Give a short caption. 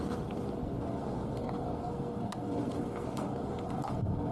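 A cat eating wet food from a bowl: irregular soft chewing and smacking, with occasional sharp clicks against the bowl.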